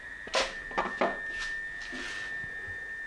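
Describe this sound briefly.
Light knocks and clicks as a black cam cover is set down and shifted on a 1JZ engine's cylinder head.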